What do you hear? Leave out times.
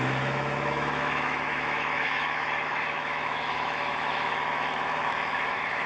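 A motor vehicle's engine running.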